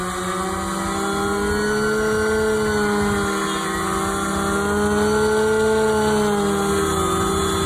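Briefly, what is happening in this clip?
Fan-boat drone's air propeller and motor buzzing steadily. Its pitch slowly rises and falls as the throttle changes.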